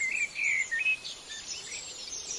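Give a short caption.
Several songbirds singing at once: overlapping chirps, short sweeps and rapid trills with no break.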